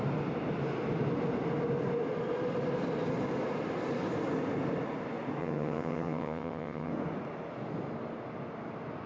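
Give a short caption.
Seoul Metro Line 3 subway train departing an underground platform.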